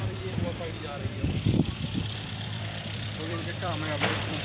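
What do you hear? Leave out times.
A steady low engine hum that holds level throughout, with scattered voices of people nearby over it.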